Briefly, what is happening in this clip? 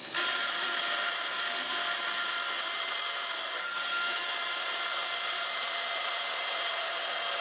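Grizzly wood-cutting bandsaw cutting thin copper sheet, a loud, steady, mostly high-pitched cutting noise.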